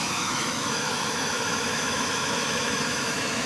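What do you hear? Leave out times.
MAPP gas torch flame burning with a steady hissing rush while copper pipe fittings are soldered.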